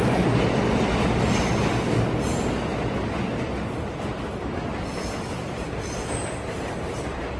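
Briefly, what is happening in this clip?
NYC Subway R160 train pulling out of an underground station and running past along the platform: a steady rumble of wheels on rail.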